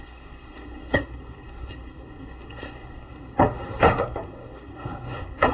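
Frying pan, plate and spatula knocking and clattering as a tortilla is turned out of the pan onto a plate: a light tap about half a second in, then a few sharp knocks around three and a half seconds in and one more near the end.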